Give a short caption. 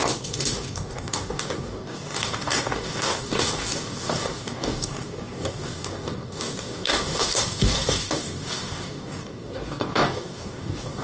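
Cardboard hobby box of trading cards being opened and its foil card packs handled: rustling and crinkling packaging and a pack wrapper being torn, with irregular sharp taps and clicks from the box and packs.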